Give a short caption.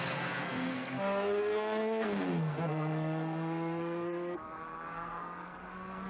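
First-generation Toyota Soarer's straight-six driven flat out, with tyres squealing.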